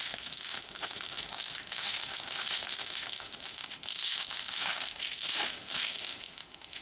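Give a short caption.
A Panini Adrenalyn XL trading card packet is torn open by hand and its wrapper crinkled and crumpled: a dense crackling with a couple of short pauses.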